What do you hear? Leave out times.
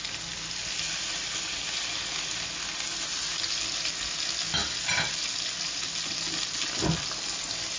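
Chicken pieces sizzling and frying in a metal wok in a sauce just thickened with cornstarch slurry, stirred with a spatula.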